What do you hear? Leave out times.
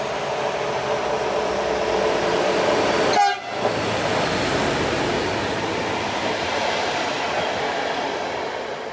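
PKP Intercity SM42 diesel locomotive approaching and running through at speed with a train of passenger coaches.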